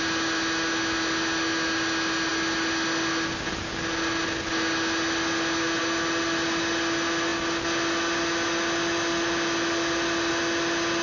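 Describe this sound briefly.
Electric motor and pusher propeller of a Bix3 FPV plane in flight, picked up by the onboard camera's microphone.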